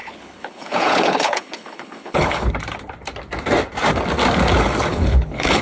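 Rustling, scraping and knocks of a heavy feed bag being handled and lifted, loudest near the end.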